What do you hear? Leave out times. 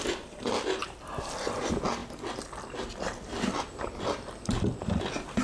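Close-miked chewing and crunching of mouthfuls of rice with sardines in soy sauce and quail eggs in sambal, eaten by hand, with wet mouth clicks; it is irregular.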